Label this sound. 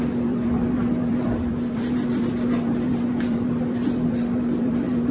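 paper towel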